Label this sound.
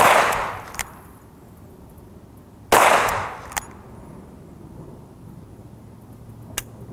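revolver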